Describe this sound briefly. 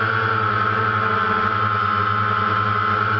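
DJI Phantom quadcopter's electric motors and propellers in flight, a steady high whine over a low hum, picked up close by the camera mounted on the drone.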